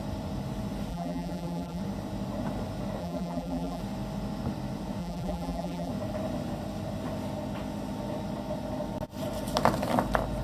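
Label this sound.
kitchen knife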